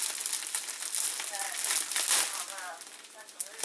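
Clear plastic bag crinkling as it is handled around a padded travel bag, with one sharp crackle about two seconds in.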